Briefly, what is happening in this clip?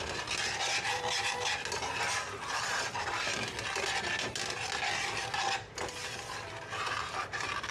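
A spatula scraping and stirring in a stainless-steel pot of soy-sauce adobo marinade, a steady rasping scrape.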